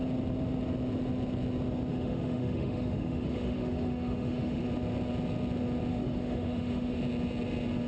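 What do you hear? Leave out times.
Parkzone T-28 Trojan RC plane's electric motor and propeller running with a steady whine, heard from an onboard camera with heavy wind noise on the microphone.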